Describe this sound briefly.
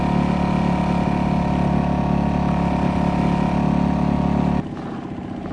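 Small outboard motor running steadily at cruising speed, pushing an inflatable boat across open water.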